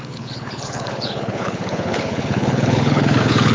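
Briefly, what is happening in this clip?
A motor vehicle passes by.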